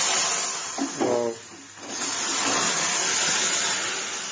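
Hot tempering of coconut oil and mustard seeds in an iron ladle dipped into the tree sorrel stew, sizzling loudly. The sizzle fades, then starts again about two seconds in as more stew meets the hot ladle.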